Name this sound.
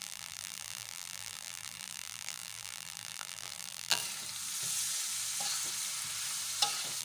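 stir-frying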